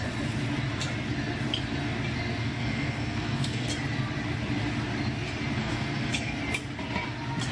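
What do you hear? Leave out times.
Steady low rumble of a busy Korean barbecue restaurant, with short clinks of utensils against dishes now and then.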